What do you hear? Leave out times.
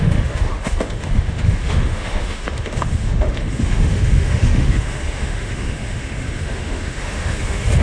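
Mountain bike riding down a steep dirt downhill trail: wind buffeting the microphone, tyres crunching over dirt, and the bike's chain and frame rattling and knocking over bumps.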